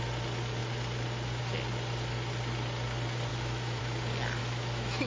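Steady hiss of a lampworking torch flame, with a constant low hum underneath.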